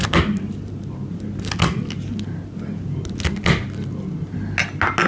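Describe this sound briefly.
Knife blade cutting down into bead-filled slushie slime, each cut giving a sharp, crisp crackle.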